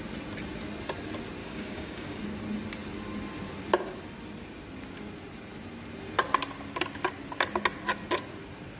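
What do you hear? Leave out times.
Spoon knocking against a plastic blender jar while thick blended ice frappe is scraped out into a cup.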